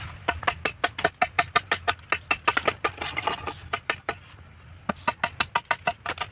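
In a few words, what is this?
machete chopping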